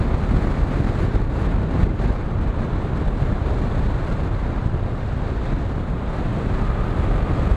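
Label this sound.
wind noise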